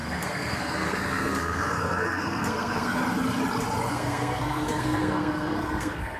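Mercedes-Benz OH 1626 bus, a rear-engined six-cylinder diesel, pulling away from a standstill, its engine note climbing somewhat as it gathers speed. One sharp click comes just before the end.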